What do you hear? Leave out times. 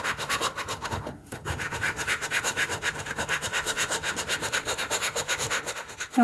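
A coin scraping the latex off a paper scratchcard in quick, repeated strokes.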